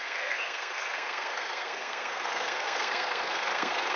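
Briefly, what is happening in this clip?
Chiltern Railways Class 168 diesel multiple unit pulling away, its engines running steadily and growing slightly louder.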